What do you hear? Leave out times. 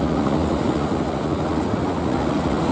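Surf and waves, a steady rushing noise.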